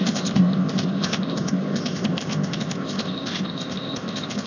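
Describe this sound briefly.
Computer keyboard typing: a fast, irregular run of faint key clicks over a low steady hum.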